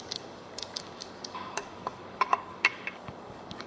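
Hand tools clicking and clinking on the metal of a BMW N20 engine during engine timing, with irregular light ticks throughout. A few louder metallic clanks, with a short ring after them, come a little past halfway.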